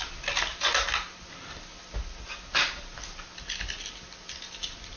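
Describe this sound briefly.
Hands handling cardboard card boxes and foil-wrapped trading-card packs: irregular light taps, clicks and rustles of packaging.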